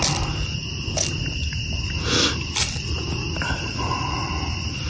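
Steady night chorus of crickets, a few high, even trills held throughout. Over it come a few sharp clicks and a short rustle from pliers and handling as a deep-set hook is worked out of a bowfin's mouth. The loudest click comes a little under three seconds in.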